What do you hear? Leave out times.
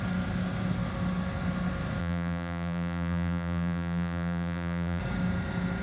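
Towboat's diesel engines running steadily under load while pushing barges, a low pulsing hum with steady tones above it over a rumble of engine and wash.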